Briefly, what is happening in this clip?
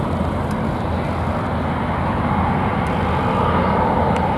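Jet airliner engines running across the airfield.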